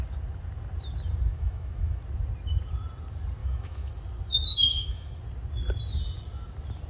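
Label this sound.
bird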